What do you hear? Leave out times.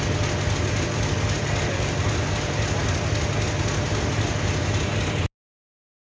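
Steady low rumble of a running engine with a faint steady hum above it, unchanging throughout.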